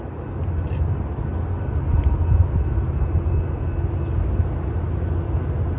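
Steady low rumble of an approaching Union Pacific EMD SD70AH diesel locomotive and its autorack train, still far down the line.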